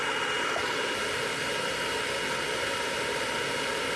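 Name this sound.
hair dryer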